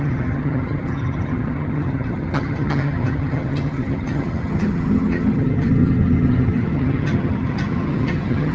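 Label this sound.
vehicle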